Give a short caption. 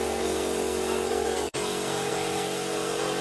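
Air compressor running steadily, feeding a spray gun that sprays finish onto wooden woodwork, with a constant hum and hiss.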